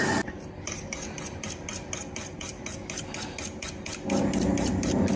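Eggs being beaten in a stainless steel bowl: a utensil clicking against the metal in a fast, even rhythm, about seven strokes a second. Near the end a louder, steady sound with a low hum takes over.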